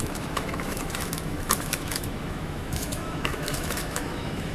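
Irregular light clicks, taps and rustles of a cardboard trading-card hobby box and its foil packs being handled as the box is opened and the packs lifted out.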